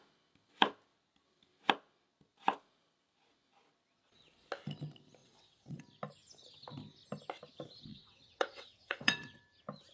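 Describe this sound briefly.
Knife cutting potatoes on a wooden board.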